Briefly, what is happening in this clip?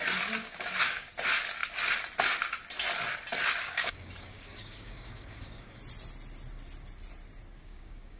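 A metal spatula stirring and scraping roasting kernels in a metal pan over a portable gas burner.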